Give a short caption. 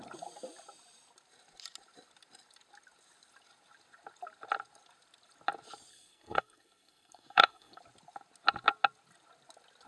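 Underwater sound.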